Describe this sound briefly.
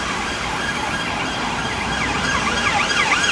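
Police siren on a Volvo XC90 armed response car, over city traffic. It changes tone several times.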